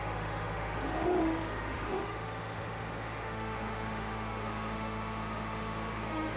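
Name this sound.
tractor engine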